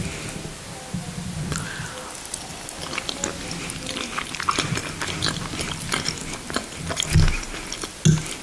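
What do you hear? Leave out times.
Close-miked chewing and wet mouth sounds of someone eating soft lasagna. Irregular sharp clicks and taps come through, some from the metal fork scraping and tapping the plate as a piece is cut.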